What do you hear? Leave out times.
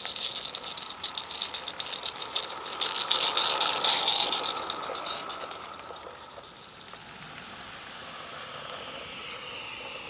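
Live-steam Roundhouse Fowler garden-railway locomotive hauling a freight train, with a steady hiss of steam and no exhaust chuff because no chuffer is fitted.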